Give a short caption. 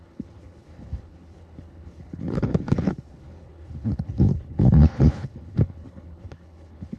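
Handling noise from a handheld phone.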